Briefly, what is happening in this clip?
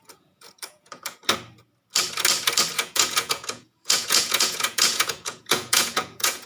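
Keys of a Singer Companion 1000 manual typewriter clacking in quick runs of strokes with short pauses between them.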